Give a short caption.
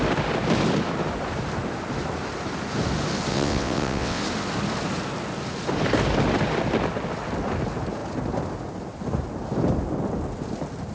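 Heavy rain falling steadily during a thunderstorm.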